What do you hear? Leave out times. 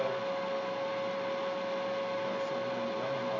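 Milling machine running with a steady whine as a coated end mill takes a cut on a workpiece held in the vise.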